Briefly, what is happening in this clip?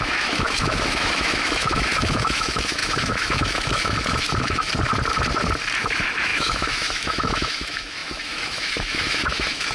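Mountain bike running fast down a dry dirt trail: tyres crunching on loose dirt, with the bike's chain and frame rattling and knocking over bumps, under a steady rush of wind noise on the helmet-mounted camera.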